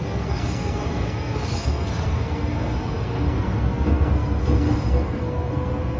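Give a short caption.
Cabin of an MTR M-Train (Metro Cammell) subway car under way.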